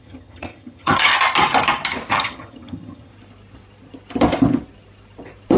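Clattering and sharp knocks of small hard parts handled on a workbench: a small circuit board being worked out of the clips of a PCB holder and set down. A burst of rattling clicks comes early, a few knocks come in the middle, and one sharp knock comes near the end.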